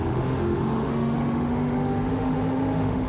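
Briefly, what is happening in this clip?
Limited Modified dirt race car's fresh engine heard from inside the cockpit.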